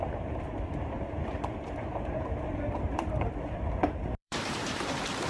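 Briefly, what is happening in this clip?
Hailstorm: a steady deep rushing of wind and hail with scattered sharp hailstone clicks.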